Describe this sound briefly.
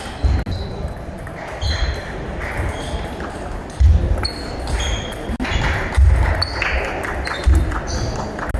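Table tennis balls clicking off rackets and the table in quick, irregular rallies, with short high pings, heard in a large echoing sports hall over a background of chatter. Several dull low thuds stand out among the clicks.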